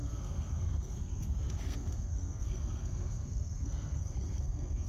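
Steady, high-pitched insect trilling over a low, steady rumble.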